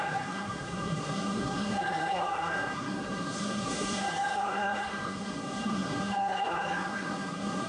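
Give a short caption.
CNC machining centre's spindle at 12,000 rpm driving a 16 mm four-flute carbide end mill through aluminium under flood coolant: a steady spindle hum and coolant hiss.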